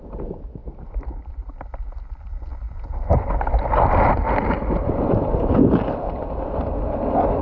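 Water noise on a submerged camera: a muffled rumbling wash with many small clicks and crackles, getting louder about three seconds in.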